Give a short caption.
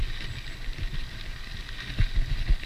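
Mountain bike rolling along a dirt and gravel road: tyres crunching with a steady low rumble and small irregular clicks from the loose surface. Over this runs a steady high buzz from the Hope Pro 4 rear hub's freehub.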